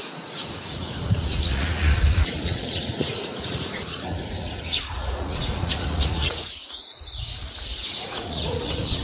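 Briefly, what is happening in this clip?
Birds calling over faint outdoor background noise.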